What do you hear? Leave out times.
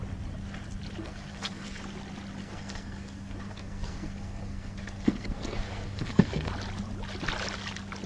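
Water lapping and splashing against a kayak's hull.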